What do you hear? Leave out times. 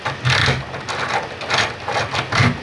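Small metal clicks, scrapes and rattles as a brass euro profile cylinder lock and its picking tools are handled and set in a vise.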